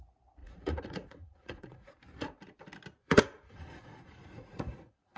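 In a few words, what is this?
toy washing machine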